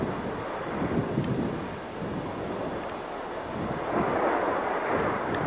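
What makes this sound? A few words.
jet aircraft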